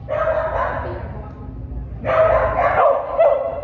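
A dog vocalizing twice. Each call lasts about a second, and the second call ends in two sharp, loud peaks.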